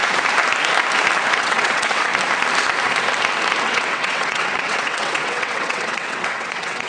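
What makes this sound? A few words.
applause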